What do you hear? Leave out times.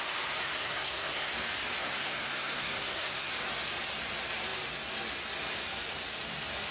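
A grease fire in a frying pan flares up suddenly into a fireball, loudest at the onset.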